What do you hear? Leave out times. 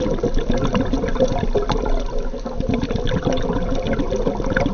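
Underwater noise heard through a waterproof camera housing: a steady, muffled rush and rumble of water.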